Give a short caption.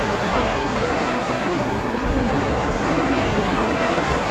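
Whitewater rapids of a mountain river rushing steadily, heard from water level among kayaks.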